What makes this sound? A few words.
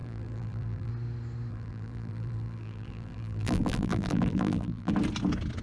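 boat hull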